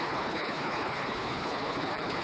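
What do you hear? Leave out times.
Whitewater rushing down a river cascade.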